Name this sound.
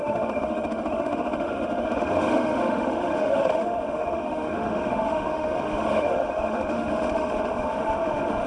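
motorcycle engine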